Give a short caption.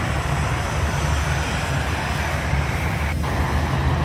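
Steady road traffic noise from a highway, with a heavy low rumble and no single vehicle standing out.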